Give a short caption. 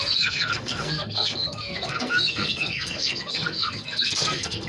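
Chickens clucking over a dense, continuous high chirping from many birds.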